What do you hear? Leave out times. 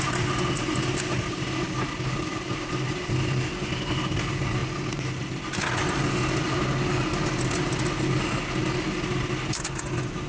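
Steady low mechanical hum, with scattered sharp clicks and clatters of pliers, wires and a driver being handled against a sheet-metal light fixture housing.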